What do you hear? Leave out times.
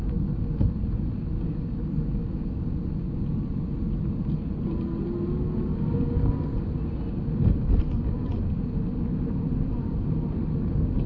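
Steady low rumble of wind on the microphone and tyres rolling on a paved path as the camera rides along, with a few louder knocks.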